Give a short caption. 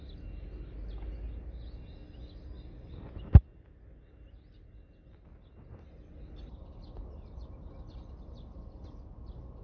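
Outdoor field ambience.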